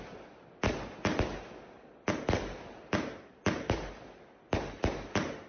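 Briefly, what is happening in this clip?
Consumer firework battery firing its finale.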